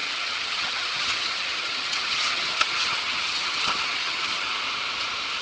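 Footsteps on dry leaf litter and twigs, a few sharp crackles, over a steady high hiss of forest background.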